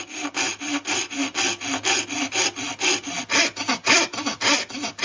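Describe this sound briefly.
Jeweler's piercing saw cutting through a wooden board by hand.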